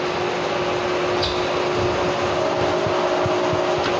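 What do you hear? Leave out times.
Kearney & Trecker horizontal milling machine running, with a form gear cutter taking a pass through a cast-iron gear blank. There are a few light ticks.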